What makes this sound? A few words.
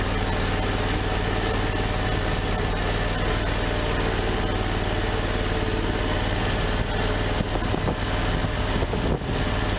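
engine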